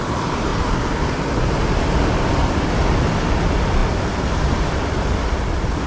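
Sea waves breaking and washing over a rocky shore in a big swell, a steady rushing noise, with wind on the microphone.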